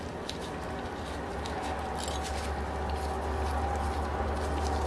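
A few faint metallic ticks and scrapes from a small L-shaped hex key working the cylinder screws of a model aircraft engine, over a steady low hum that slowly grows louder.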